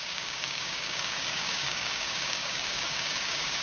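Frozen mixed vegetables sizzling in a hot electric skillet: a steady hiss.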